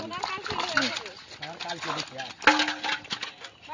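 Men's voices talking and calling out in turn, with a few short clicks among them.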